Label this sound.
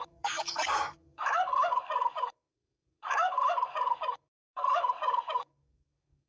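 turkey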